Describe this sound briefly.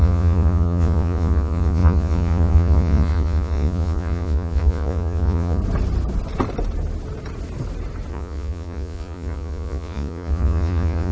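A car's engine and tyres on a dirt bush track, heard from inside the cabin: a steady low drone with a few sharp knocks.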